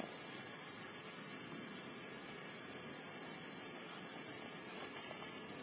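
Steady high-pitched hiss, with a brief knock at the very start that dies away within a second.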